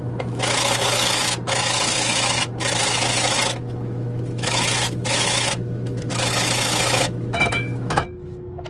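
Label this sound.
motor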